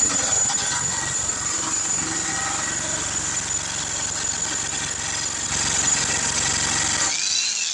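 XtremepowerUS electric demolition jackhammer hammering its chisel bit into a concrete slab, running steadily. It stops near the end, its motor whining down in a falling tone.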